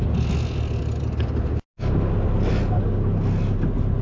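Boat engine running steadily, a low even hum under the wash of wind and water. The sound drops out completely for a moment about two seconds in.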